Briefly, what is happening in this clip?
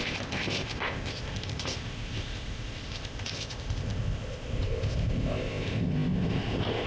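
A few sharp knocks and clicks.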